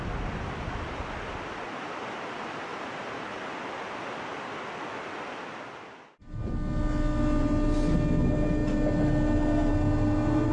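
A steady rushing noise that fades out about five and a half seconds in. After a short gap, an electric train's motors hum with several steady tones, and a whine begins rising in pitch near the end as the train accelerates.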